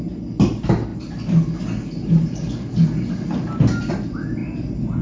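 Rice being washed by hand in a metal rice-cooker pot at the sink: water sloshing, with a few sharp knocks of the pot against the sink. A few short rising chirps near the end.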